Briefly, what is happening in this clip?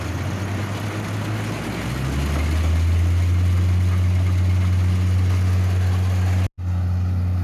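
Combine harvester running while cutting wheat.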